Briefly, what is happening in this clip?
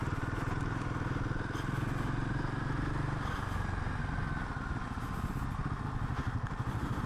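Royal Enfield Himalayan 450's single-cylinder engine running steadily as the motorcycle rides a rough off-road trail.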